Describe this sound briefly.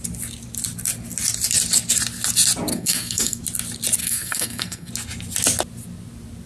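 Crinkling and tearing of a Hi-Chew candy wrapper as it is opened.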